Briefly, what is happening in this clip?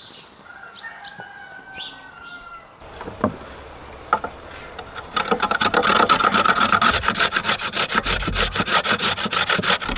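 A carrot being grated on a metal box grater.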